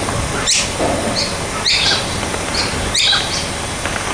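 A small bird chirping: three sharp calls that each fall quickly in pitch, about one every second and a quarter, with fainter short chirps in between.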